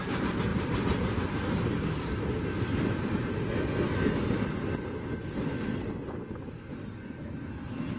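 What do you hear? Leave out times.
Double-stack container train's well cars rolling past at speed: a steady heavy rumble and clatter of steel wheels on rail, with brief high wheel squeals now and then.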